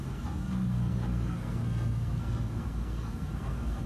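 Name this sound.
room rumble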